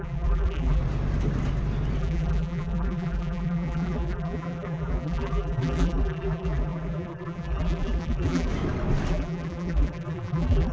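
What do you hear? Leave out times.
Scania N320UB city bus's five-cylinder diesel engine running as the bus drives, heard from inside the passenger cabin, its note shifting several times, with a few short rattles of the body.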